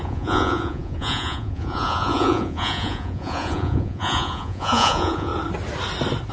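A person breathing quickly and heavily close to the microphone, about two loud breaths a second, while sheltering under a desk during a strong earthquake.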